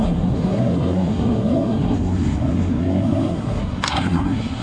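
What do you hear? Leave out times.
Steady low drone of a fishing trawler's engine and deck machinery.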